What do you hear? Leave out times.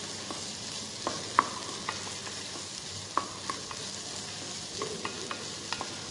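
Diced mixed vegetables, including zucchini and celery, frying in a small non-stick saucepan with a steady sizzle. Irregular taps and scrapes of a wooden spatula on the pan come as they are stirred to cook them until tender.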